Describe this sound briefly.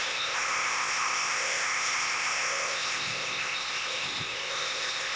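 Handheld electric sander pressed against a plywood ceiling, running without a break: a steady motor whine that wavers slightly in pitch under a hissing scratch of abrasive on wood.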